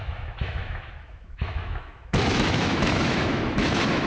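Aerial firework shells bursting overhead, about five loud booms in quick succession, each trailing off in a rumbling echo; the loudest comes about halfway through.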